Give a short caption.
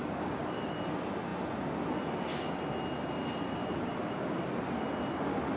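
New York City Subway 1 train of R62-series cars approaching on an elevated steel structure: a steady rumble of wheels on rails, with light clicks and a faint high squeal that comes and goes.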